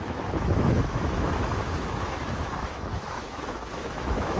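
Wind buffeting the microphone while skiing downhill, mixed with the steady hiss and scrape of skis sliding over packed snow.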